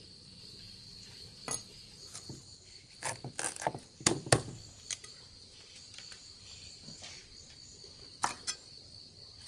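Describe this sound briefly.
Steady high-pitched insect drone, with scattered sharp knocks and clatters over it.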